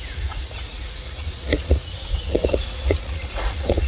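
Steady high-pitched chirring of insects, with scattered soft crackles and taps starting about one and a half seconds in.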